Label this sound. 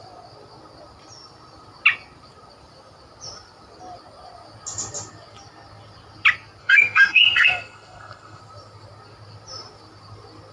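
bulbul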